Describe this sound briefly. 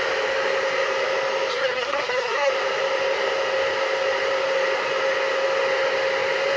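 UNIKARA ionic hair dryer, fitted with a diffuser attachment, running steadily: a constant rush of air with a steady motor whine over it.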